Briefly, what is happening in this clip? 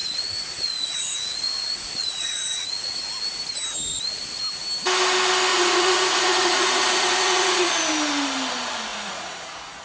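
A few clicks as the dovetail jig's clamps are handled.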